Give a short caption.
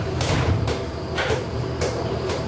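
A series of sharp knocks and clatters inside a steel elevator car, over a steady low hum.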